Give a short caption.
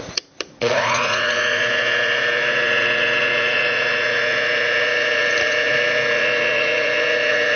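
Electric hand mixer beating eggs and sugar in a stainless steel bowl until the sugar dissolves.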